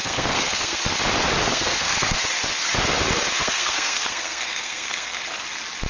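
Tomato sauce poured from a can into a hot skillet of sautéed mushrooms and onions, bursting at once into loud, steady sizzling with irregular pops and spatters.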